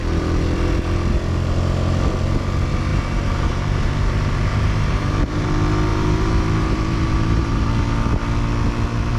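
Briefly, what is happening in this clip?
Honda CG125's single-cylinder four-stroke engine running under way. Its pitch climbs and drops back several times as the rider accelerates and changes gear, with wind and road noise around it.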